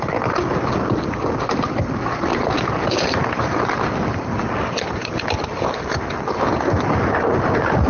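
Scissors snipping the heads off paper book matches: irregular sharp clicks and snips over a steady background hiss.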